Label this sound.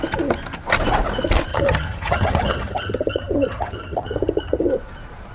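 pigeon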